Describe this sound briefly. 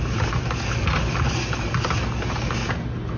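Hand-cranked plastic spiralizer cutting a yellow squash into thick spirals: an uneven run of small clicks and rattles from the crank and blade, with a few louder knocks.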